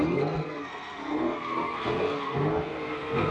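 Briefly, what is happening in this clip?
A car spinning its tires hard: a steady tire screech.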